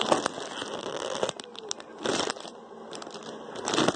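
Clear plastic bags holding squishy toys crinkling and crackling as they are handled, in three louder bursts: about a quarter second in, at about two seconds, and near the end.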